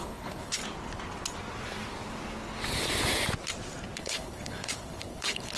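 Ferro rod scraped with a steel striker, throwing sparks onto wood-shaving tinder: a series of short, sharp scrapes, about one a second at first and quicker near the end, with one longer scrape about two and a half seconds in.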